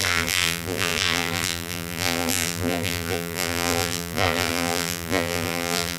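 A hand-held scraper tool rubbing down transfer tape over adhesive vinyl on a chalkboard, burnishing the vinyl so it sticks: a series of short, irregular scratchy strokes.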